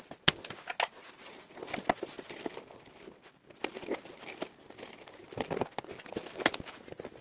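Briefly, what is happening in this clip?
Hand work on electrical wiring in a distribution board: irregular clicks, taps and rattles from a screwdriver at the terminals and stiff installation cables being bent and routed, with rustling in between.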